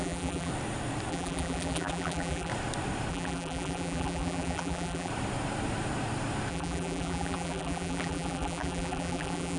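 Steady low background rumble with a few faint, sharp clicks scattered through it.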